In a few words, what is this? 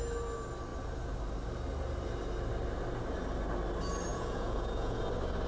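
commuter train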